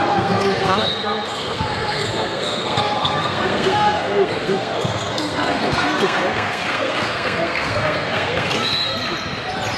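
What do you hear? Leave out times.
Basketball game in a large gym: the ball bouncing on the hardwood court and sneakers giving short high squeaks a few times, over a steady hubbub of spectators and players talking that echoes in the hall.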